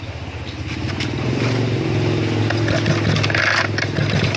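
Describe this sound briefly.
Small two-stroke brush-cutter engine, a Mitsubishi T180, starting up.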